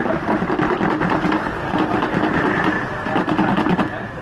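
Rapid, irregular clattering and rattling that stops abruptly about four seconds in.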